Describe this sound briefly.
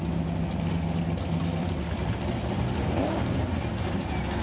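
Hot rods and custom cars driving slowly past one after another, their engines running at low revs.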